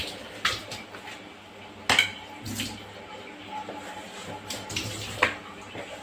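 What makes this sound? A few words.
kitchen items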